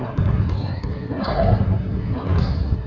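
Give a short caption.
Basketball bouncing on a hardwood gym floor during play, echoing in the hall, with indistinct voices of players and spectators calling out.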